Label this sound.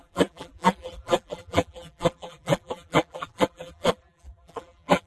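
mud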